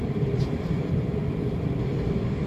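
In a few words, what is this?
mechanical hum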